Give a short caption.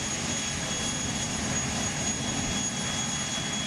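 Avro Vulcan's Rolls-Royce Olympus turbojet engines running steadily on a ground run: a constant loud rushing noise with a steady high-pitched whine on top.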